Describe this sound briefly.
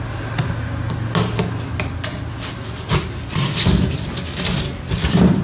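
Scissors snipping through cardboard in a series of short sharp cuts, with rustles and light knocks as the cardboard is handled.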